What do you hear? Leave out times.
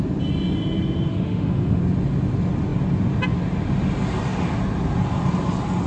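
Steady engine and road noise heard from inside a small petrol car driving in city traffic.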